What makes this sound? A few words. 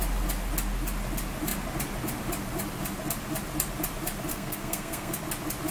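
model steam engine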